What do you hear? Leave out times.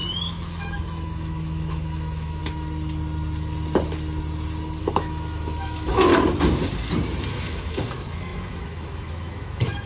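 McNeilus rear-loader garbage truck running a packer cycle: the Mack MRU's engine revs to drive the hydraulics, with a whine that rises and falls as the packer blade sweeps and compacts the load. Several loud knocks and hisses come from the moving packer mechanism.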